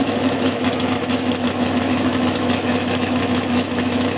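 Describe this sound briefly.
A vehicle engine idling steadily, with small shifts in pitch now and then.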